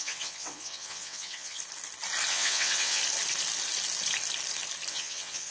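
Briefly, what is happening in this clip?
Marinated chicken drumsticks deep-frying in hot oil.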